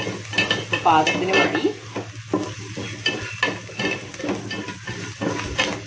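Chopped onions sizzling in oil in a metal pot while a metal ladle stirs them, scraping and clinking irregularly against the pot. The onions are being sautéed toward a semi-brown colour.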